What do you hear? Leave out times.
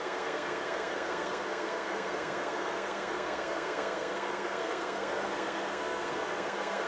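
Tractor engine running steadily under way on the road, heard close up from the tractor's own bonnet beside its upright exhaust stack: an even, unchanging drone.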